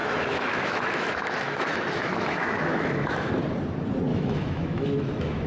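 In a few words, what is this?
applause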